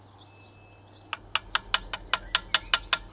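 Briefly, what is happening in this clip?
Metal spoon scraping coconut cream out of a tin can and clinking against the can and the metal pot in irregular taps.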